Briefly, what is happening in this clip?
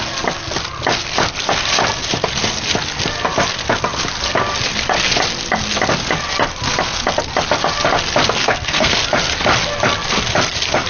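Raw pork liver slices being squeezed and mixed by a hand in a plastic-bag glove in a metal tray.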